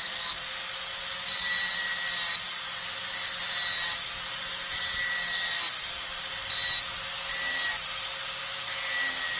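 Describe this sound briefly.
Electric angle grinder grinding a metal bar: a steady motor whine with repeated louder grinding passes as the disc is pressed against the metal, its pitch dipping briefly under load.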